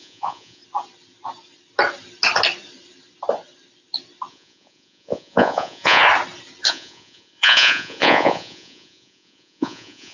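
A hand-cranked can opener is turned around the rim of a tomato can, clicking evenly about twice a second, and stops about one and a half seconds in. Louder, irregular metal clinks and clanks follow as the opener is lifted off and things are set down.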